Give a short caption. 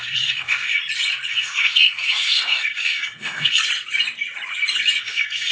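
Pet budgerigar chattering continuously.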